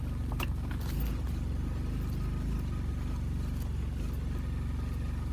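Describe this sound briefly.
Motorcycle engine running steadily on a rough rocky track.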